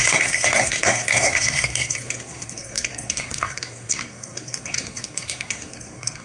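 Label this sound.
spatula stirring pan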